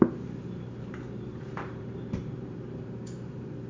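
A spice shaker being handled off-camera: one sharp click about a quarter second in, then a few faint clicks and light knocks. A steady low hum runs underneath.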